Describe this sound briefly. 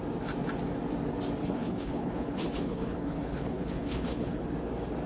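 Small kitchen knife sawing through a lemon on a plastic cutting board: short scratchy strokes in little clusters, over a faint steady hum.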